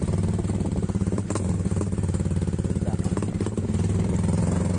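Small motorcycle engine running steadily under way, its even firing pulses unbroken.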